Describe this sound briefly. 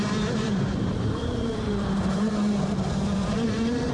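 KZ2 shifter kart's 125 cc two-stroke engine at racing speed, heard from on board, its pitch rising and falling again and again as the driver accelerates, lifts and shifts through the corners.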